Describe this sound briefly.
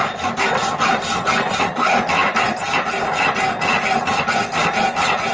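Small hacksaw rasping back and forth through a coated steel wire shelf in quick, even strokes, cutting slowly.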